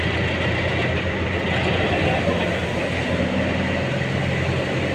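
Engine of heavy construction machinery running steadily, a continuous low drone with an even pitch.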